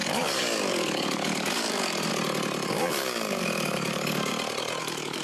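Small STIHL two-stroke petrol chainsaw running, its engine revved up and back down about three times, then running more quietly as the level falls toward the end.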